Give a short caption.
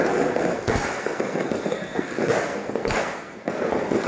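Many aerial fireworks going off at once, a dense, unbroken barrage of bangs from rising shells and their bursts overhead.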